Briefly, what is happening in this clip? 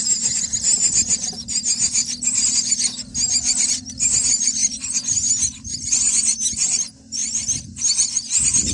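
Common myna nestlings begging for food.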